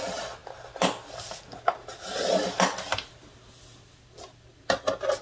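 Scoring stylus drawn along a groove of a paper scoring board through heavy 110 lb cardstock: a faint scraping stroke at the start and another around two and a half seconds in, with a few light clicks of the tool and paper between.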